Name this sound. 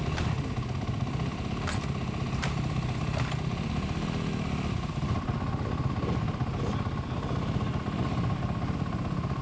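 motorcycle engine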